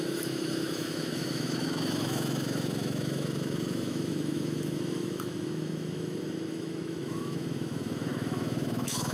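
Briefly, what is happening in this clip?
A motorcycle passing on a nearby road.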